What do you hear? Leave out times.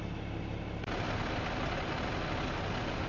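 Heavy truck's diesel engine running steadily.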